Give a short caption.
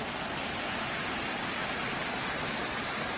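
Steady rush of falling and flowing water, a continuous hiss without breaks, growing slowly louder.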